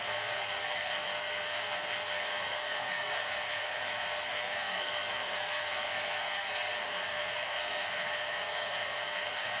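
Handheld 40-channel CB transceiver's speaker giving a steady hiss of radio static, with a faint steady tone running through it and no voice on the channel.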